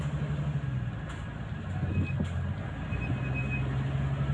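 A fishing boat's engine running steadily with a low hum. The hum eases a little about two seconds in and picks up again about a second later.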